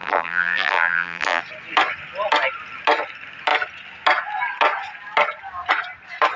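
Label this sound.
footsteps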